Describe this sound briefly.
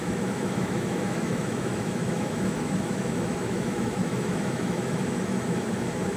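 Steady rushing noise of a workshop fume extractor fan running together with a gas brazing torch flame, which is heating a ladle of pewter on a brazing hearth to melt it.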